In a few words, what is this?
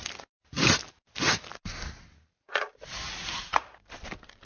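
grater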